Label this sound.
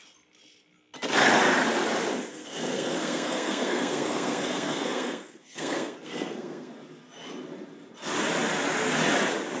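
RC car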